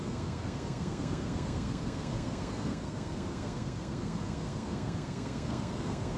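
Fast-flowing river water rushing over rocks: a steady, loud, unbroken rush.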